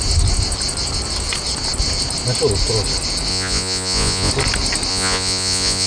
Sudak, Crimea, Ukraine - Genoese Fortress - Climbing the coast healing walk - from sea to cliff
This is a recover-hike, setting off at the beach leading straight up to the reef-lining cliffs, themselves edged by the mighty genoese fortress. as the political situation killed off the tourism drastically, you will hear us passing desparate tourist-attraction-sellers, meet locals hanging about and some other lost travellers like us. there's pebbles under our feet and the kids climb the extremely dangerous rocks which for several hundred years kept away any enemy. you follow us until the zoom recorder reaches the top, where wind and waves and the snippets of the starting nightlife -for noone- from deep down mix together into an eary cocktail.
12 July 2015